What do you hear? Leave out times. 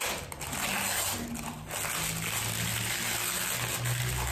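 Plastic gift wrapping crinkling and rustling as it is pulled open by hand.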